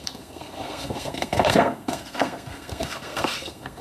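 Paper pages of a large picture book being turned by hand: a small click, then a run of rustling and sliding paper sounds, loudest about halfway through.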